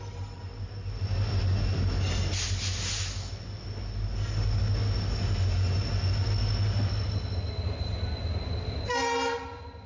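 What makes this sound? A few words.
train horn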